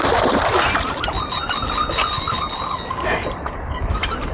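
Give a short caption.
Water splashing in bursts as a hooked fish is played on a bent rod.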